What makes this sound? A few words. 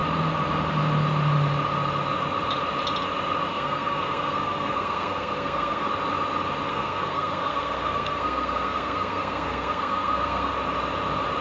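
machine hum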